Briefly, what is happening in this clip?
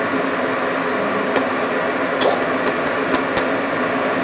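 Polaris PWK 1775CGLD glass electric kettle heating water: a steady hiss and rumble as small bubbles form on the heating plate and collapse, the stage before a full boil. A few faint ticks sound now and then.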